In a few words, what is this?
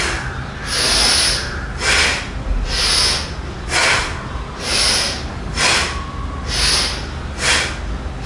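breathing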